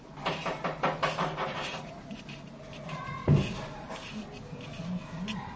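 Light handling noise of fingers tapping a smartphone screen on a desk: small scattered taps, then one sharp knock about three and a half seconds in, just after a faint short tone.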